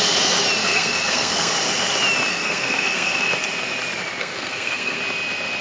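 The 80 mm electric ducted fan of an E-flite Havoc Xe RC jet running: a steady high whine over a rush of air, its pitch wavering and sinking slightly as it slowly gets quieter.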